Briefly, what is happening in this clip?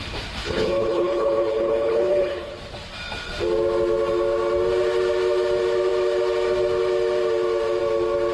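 Southern Railway No. 401 steam locomotive's chime whistle sounding a chord of several notes in four blasts: long, long, short, long. That is the standard grade-crossing signal. Between the blasts and after them, the running noise of the moving train.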